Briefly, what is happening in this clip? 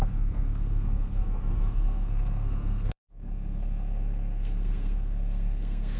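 Car engine and tyre rumble heard from inside the cabin while driving slowly on a gravel track.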